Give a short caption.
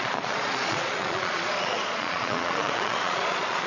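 Several 2WD modified-class electric RC buggies racing together on a carpet track: a steady, continuous blend of motor and drivetrain noise from the pack.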